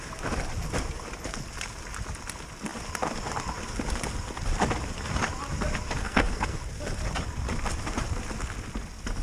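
Mountain bike (a Specialized Stumpjumper) ridden fast down a rooty forest dirt trail: constant low rumble of tyres and wind on the action camera's microphone, with rapid rattling clicks and knocks from the bike over roots and rocks.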